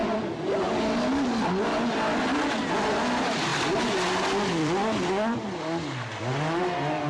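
Suzuki Ignis S1600 rally car's engine revving hard, its pitch rising and falling over and over with throttle and gear changes. It drops lowest about two-thirds of the way in, then climbs again.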